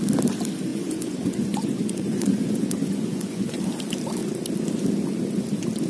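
Small waves lapping and splashing at the water's edge in a steady low wash, with scattered faint ticks and clicks.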